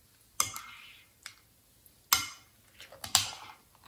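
Thick glossy slime being stirred and pulled with a metal spoon in a glass bowl, making sticky clicks and squelches; three louder pops stand out, about a second apart, with smaller clicks between.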